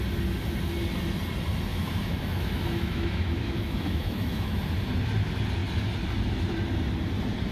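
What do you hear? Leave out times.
Freight train of covered hopper cars rolling past close by: a steady, loud rumble of steel wheels on rail, with brief faint wheel squeals now and then as the cars take the curve of the wye.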